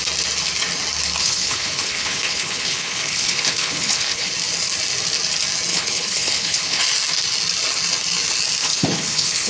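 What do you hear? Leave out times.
Beaten eggs with chopped spring onion and chili sizzling in a little oil in a wok, with a steady hiss. Now and then a spatula scrapes and taps against the pan as it turns the omelette.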